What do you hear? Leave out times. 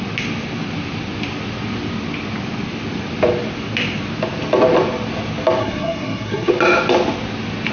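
A blender jar knocking and clinking against the rim of a glass mason jar as thick smoothie is shaken out of it. A steady low hum comes first.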